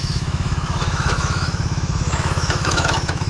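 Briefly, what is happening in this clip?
Battery-electric radio-controlled car driving around an asphalt track, its motor whine rising and falling in pitch as it speeds up and slows, with a few brief bursts of tyre scrub.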